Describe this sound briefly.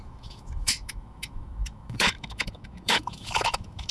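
Hand sanding of small wooden slats.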